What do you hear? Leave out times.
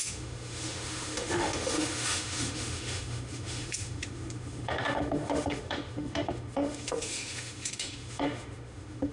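Metal clicking and scraping as locking pliers grip and work the threaded metal shank of a washbasin mixing faucet, loosening the old tap for removal.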